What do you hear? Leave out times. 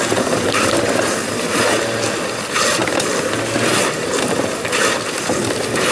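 A person army-crawling across stone paving: clothing and rubber-soled shoes scrape and rub on the paving stones, with irregular scrapes and small knocks.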